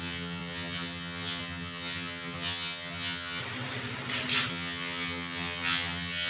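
Steady low hum of a fishing boat's engine running, under an even rushing noise.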